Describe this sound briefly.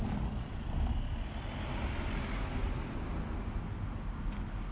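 Street traffic.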